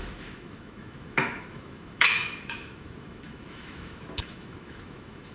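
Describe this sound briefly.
Metal spoon and knife clinking against ceramic and glass bowls and a wooden cutting board as mayonnaise is spooned into a salad: about six sharp, scattered clinks.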